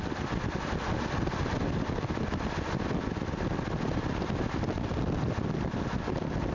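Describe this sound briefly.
Steady rush of wind and road noise from a moving van, with wind buffeting the camcorder's microphone.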